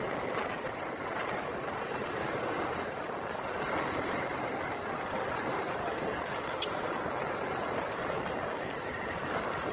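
Steady rush of wind and motorcycle noise while riding along.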